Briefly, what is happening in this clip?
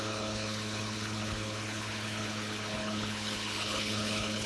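Gasoline poured from a metal safety can through a plastic funnel into a small plastic gas can, with a faint steady splashing. A steady low mechanical hum is the loudest sound throughout.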